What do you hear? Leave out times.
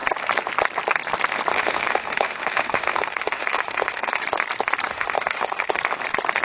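A small crowd of spectators applauding, many hands clapping at once without a break.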